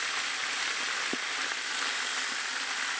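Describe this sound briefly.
A whole chicken frying in hot oil in a large aluminium pot.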